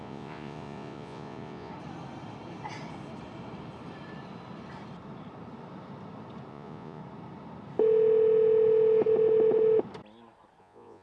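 Steady noise inside a slowly moving car, then the car's horn sounding loudly for about two seconds with a brief break, about seven and a half seconds in.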